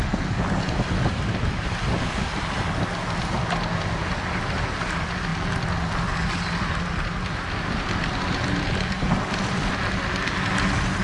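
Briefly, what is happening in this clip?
Wind buffeting the microphone of a camera riding on a moving bicycle: a steady low rumble that does not let up.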